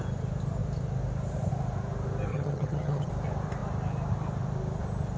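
Steady low outdoor rumble with faint, distant voices and a few light knocks.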